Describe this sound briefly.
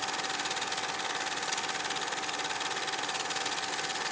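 Film projector running.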